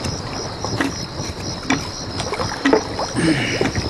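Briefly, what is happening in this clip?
Night-time riverside ambience: water lapping against moored wooden boats.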